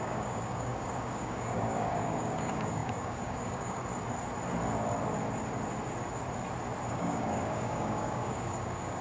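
Crickets trilling in a steady, unbroken high chorus over a low background rumble. Faint, indistinct pitched sounds rise and fall in the rumble every few seconds.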